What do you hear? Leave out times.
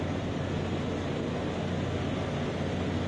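Loram rail grinding train passing: its grinding stones make a steady, rushing grind on the rails over the low, steady drone of its diesel engines.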